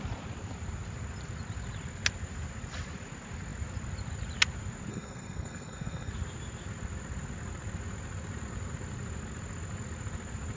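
Steady high-pitched drone of insects over a low rumble, with two sharp clicks about two and four and a half seconds in.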